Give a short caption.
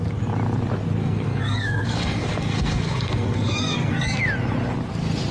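Siberian mother cat purring steadily while her newborn kittens give a few short, high, squeaky mews.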